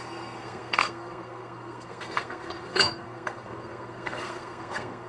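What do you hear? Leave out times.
Scattered light clicks and clinks of painting tools being handled.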